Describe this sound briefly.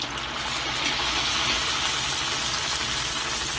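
Urad dal batter fritters (dahi baray) deep-frying in hot oil in a wok, a steady loud sizzle.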